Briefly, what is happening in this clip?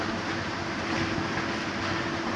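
Steady drone of factory machinery: a continuous rushing noise with a hum held at one pitch.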